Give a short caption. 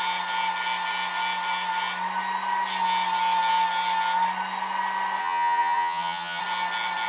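A homemade ultrasonic fishing inverter running under load.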